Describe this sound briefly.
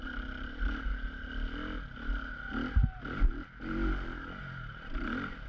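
Dirt bike engine revving up and down as the rider accelerates and eases off on a rough track. Frequent sharp clattering knocks from the bike hitting bumps run through it.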